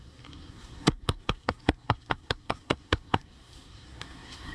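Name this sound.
food pounding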